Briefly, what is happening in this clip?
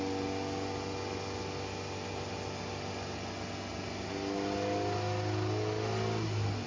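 Honda B18B1 four-cylinder engine with a B16 VTEC head, in a 1992 Civic, running under load on a chassis dyno with the front wheels driving the roller.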